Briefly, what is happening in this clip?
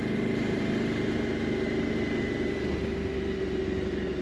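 Motorcycle engine running steadily at road speed, with road and wind noise, heard from the rider's seat.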